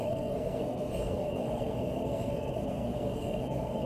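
Steady room noise: a low, even rumble and hiss with a faint steady high hum, and no distinct knocks.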